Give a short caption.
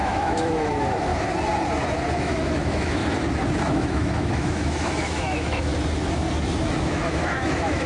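Steady low drone of a berthed ferry's engines mixed with wind and waves washing over the pier, with people's voices calling out now and then.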